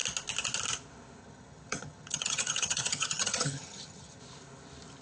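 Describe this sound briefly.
Typing on a computer keyboard.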